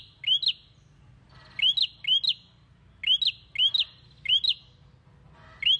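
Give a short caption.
A prenjak sings a rapid, repeated call of sharp, high chirps in quick clusters of two to four.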